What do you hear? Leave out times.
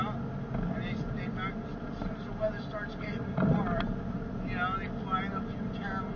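Car driving, heard from inside the cabin.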